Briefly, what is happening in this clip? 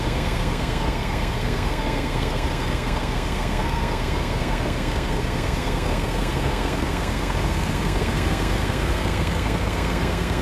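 John Deere tractor's diesel engine running steadily as the tractor drives along, heard close up from beside the front axle with a constant rumble.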